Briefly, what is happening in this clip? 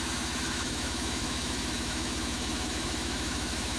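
Vertical band sawmill running steadily while a waru log is pushed through its blade, sawing it along its length.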